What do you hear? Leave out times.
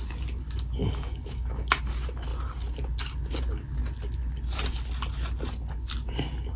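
A person chewing a taco, with scattered small clicks and soft crunches.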